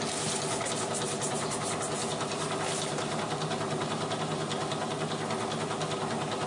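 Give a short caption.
Wiatka 14 automatic washing machine running a cleaning cycle: its motor hums steadily as the drum turns through sudsy water, with stretches of splashing and hiss and a couple of sharp clicks.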